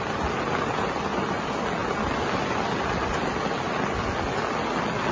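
Heavy rain falling: a steady, even hiss of a downpour.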